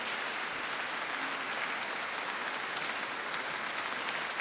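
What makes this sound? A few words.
applause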